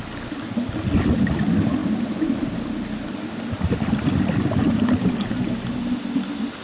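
Scuba regulator exhaust bubbles heard underwater: two bubbling, rushing bursts of about two seconds each as a diver breathes out, with a faint high whistle near the end.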